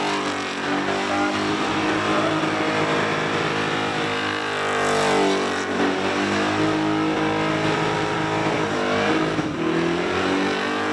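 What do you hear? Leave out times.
Supercharged, methanol-fuelled VK Holden Commodore doing a burnout: the engine held at high revs, rising and falling again and again, over the steady hiss of the spinning rear tyres.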